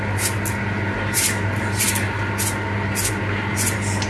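Salt being added to a cooking pot: short, sharp hisses at uneven spacing, about two a second, over a steady low hum.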